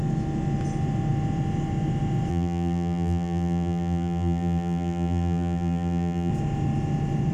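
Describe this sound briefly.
Steady noise of an airliner's jet engines heard inside the cabin at a window seat beside the engine: a low hum with a steady whining tone over it.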